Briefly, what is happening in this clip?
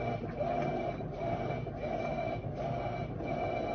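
Electrolux LT12F 12 kg top-loading washing machine agitating a load in soapy water: a steady mechanical hum with a rhythmic sloshing of water and clothes as the agitator swings back and forth.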